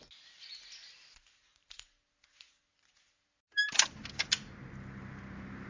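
Outdoor ambience with faint bird chirps that fades out, then near silence. About three and a half seconds in comes a loud clatter of sharp clicks and knocks with a brief squeak as an old wooden door's latch is worked and the door swung open, followed by a steady low hum.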